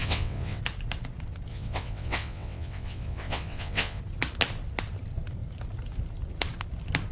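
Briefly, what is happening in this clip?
Wood fire crackling in a fireplace: irregular sharp pops and snaps over a low steady rumble of the flames.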